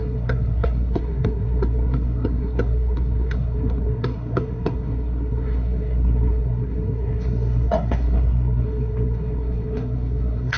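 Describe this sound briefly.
Sharp little clicks and taps of a tin of ground black pepper and a spoon being handled as pepper is tipped out.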